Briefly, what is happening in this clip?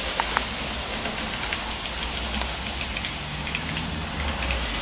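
N gauge model train running along the track, its wheels ticking and clicking over the rails, with a steady low hum underneath.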